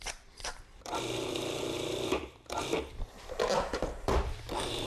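A few dry clicks, then a small electric motor starts about a second in and runs steadily, with several sharp knocks over it.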